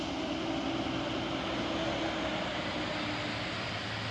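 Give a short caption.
Loaded Ashok Leyland truck's diesel engine running.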